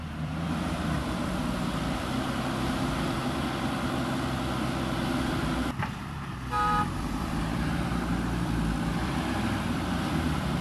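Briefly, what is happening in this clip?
Heavy diesel engines of a JCB backhoe loader and a loaded dump truck running under load as the backhoe's front bucket pushes the truck, the engine note rising and falling.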